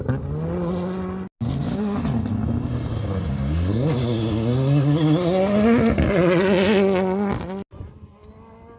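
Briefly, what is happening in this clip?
Rally cars at speed on a gravel stage, their engines revving hard and dropping back through gear changes.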